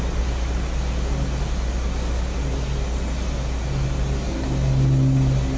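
Low hum of a vehicle engine that comes and goes, swelling briefly about five seconds in, over a steady background hum.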